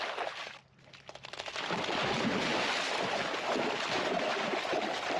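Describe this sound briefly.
Springer spaniels running and swimming through shallow water, a continuous splashing and sloshing.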